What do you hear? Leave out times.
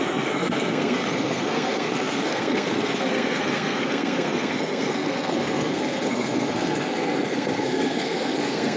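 Water gushing out of an outlet into a concrete channel and rushing along it, a steady, even rush.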